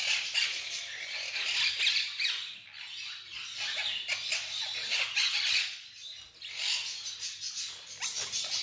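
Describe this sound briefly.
A flock of caged monk parakeets chattering and squawking in a continuous, dense, high-pitched jumble.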